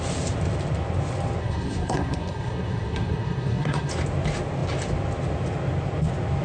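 Light clicks and knocks of a paintbrush and a plastic bottle of liquid latex being set down and handled on a tabletop: a few sharp taps about two seconds apart over a steady low hum.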